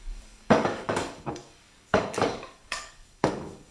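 About half a dozen knocks and clinks of small bowls and containers being picked up and set down on a kitchen countertop.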